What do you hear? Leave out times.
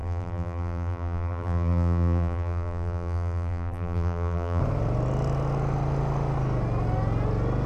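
Indian Pursuit's PowerPlus V-twin running under way, its engine note rising and falling several times as the throttle is opened and closed during slow manoeuvring.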